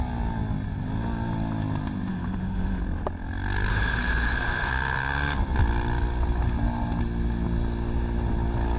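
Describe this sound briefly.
Motorcycle engine at racing speed, repeatedly revving up and falling back through gear changes and corners, heard from on board, with wind rushing over the microphone at times.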